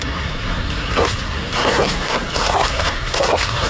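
A cast bait splashing into a muddy pond, among a few short, irregular bursts of sound.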